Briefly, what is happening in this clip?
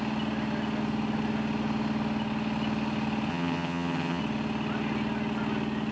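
Engine running steadily at a fire scene, a constant low hum with no change in speed, typical of fire apparatus idling or pumping.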